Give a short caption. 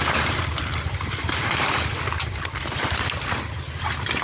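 Water hyacinth stems and dry leaves rustling, crackling and snapping as they are pulled apart by hand in repeated rough handfuls, over a steady low hum.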